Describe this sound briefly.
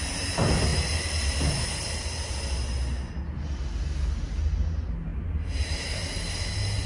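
A woman breathing audibly while performing a Pilates roll-up exercise.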